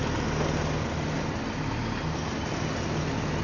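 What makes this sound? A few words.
reversing alarm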